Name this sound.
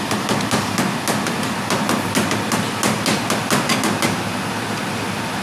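spoon and dish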